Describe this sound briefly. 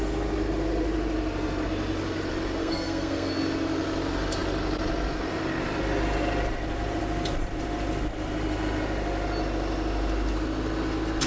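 Branson compact tractor's diesel engine running steadily under load while its front-loader root grapple digs stumps out of a dirt pile.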